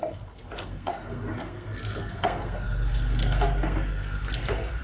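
A spoon stirring a thin sugar-and-condensed-milk glaze in a non-stick pan, its tip ticking and tapping against the pan's sides and bottom, irregularly about twice a second, over a low hum.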